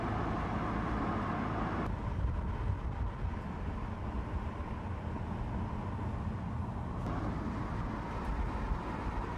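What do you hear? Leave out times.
Volkswagen Touran driving along at steady speed: continuous tyre-on-asphalt and engine noise, changing abruptly in level and tone at several edits between shots.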